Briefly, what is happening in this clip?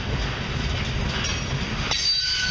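Norfolk Southern freight cars rolling past close by, their wheels making a steady rumble on the rails.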